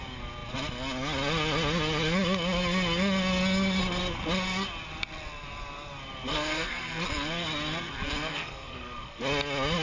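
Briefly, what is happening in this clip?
Yamaha dirt bike engine being ridden hard, revving up and down in quick waves with the throttle.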